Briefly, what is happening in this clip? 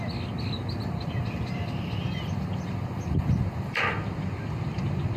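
Steady low rumble of wind and lake water.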